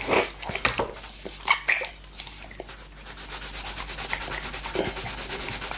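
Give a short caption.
Coloured pencil scratching over paper in repeated strokes, mixed with wet licking and smacking of a tongue on a glass plate.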